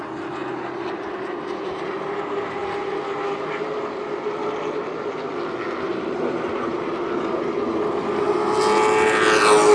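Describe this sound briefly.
Virginia Racer division stock cars racing around a short oval.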